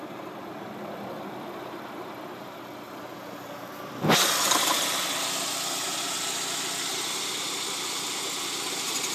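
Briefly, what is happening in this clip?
Saab 9-3 2.0 turbo four-cylinder engine idling with a rattle from the engine bay, the sign of a failing AC compressor clutch.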